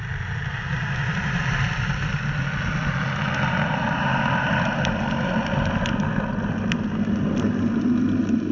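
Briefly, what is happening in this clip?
Small boat's motor running steadily under loud rumbling wind and water noise on the microphone.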